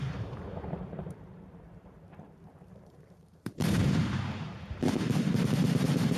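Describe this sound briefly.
Daytime fireworks display going off close by: loud bangs and booms one after another.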